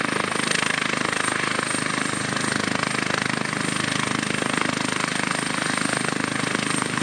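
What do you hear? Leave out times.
Airbus H145 rescue helicopter running on the ground, its twin turboshaft engines and rotors turning steadily, with a steady high turbine whine over the rotor noise.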